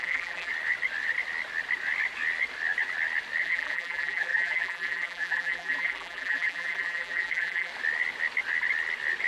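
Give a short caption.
A dense chorus of frogs calling, many overlapping trills at one high pitch.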